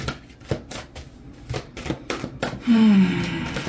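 A deck of cards being shuffled by hand, overhand, the cards slapping against each other in a run of short irregular clicks, about three a second, stopping about two and a half seconds in.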